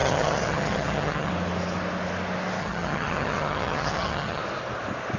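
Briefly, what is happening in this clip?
Scania R500 V8 diesel truck running.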